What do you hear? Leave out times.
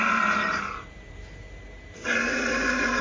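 Bactrian camel calling.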